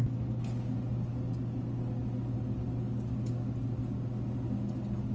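Steady low hum of an indoor shooting range's ventilation, with a few faint ticks.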